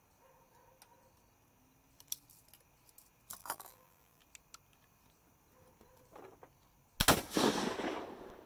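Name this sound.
blunderbuss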